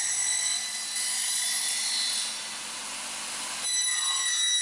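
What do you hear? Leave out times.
Aluminium profile end milling machine at work.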